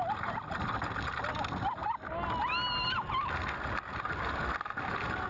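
Roller coaster ride heard from the car, with wind and track rush buffeting the microphone. A rider gives short high-pitched cries at the start and a longer high yell about three seconds in.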